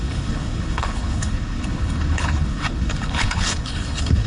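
Foam-dart sniper blaster being cocked and fired: a handful of sharp plastic clicks and snaps spaced about a second apart, with a quick pair a little past the middle and a duller thump near the end.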